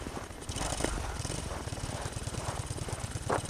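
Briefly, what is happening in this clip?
Suzuki QuadSport 230 ATV's single-cylinder four-stroke engine running, heard at a distance.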